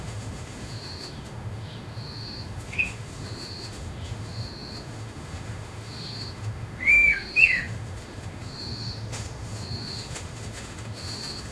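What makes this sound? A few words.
bird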